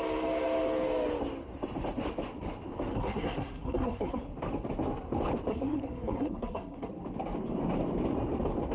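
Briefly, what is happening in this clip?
Nickel Plate Road 765, a 2-8-4 Berkshire steam locomotive, sounding its chime whistle close by: a long blast, a short one and a long one, the pattern that ends a grade-crossing signal. After the whistle stops, the train's cars clatter and rumble over the rails as they roll past.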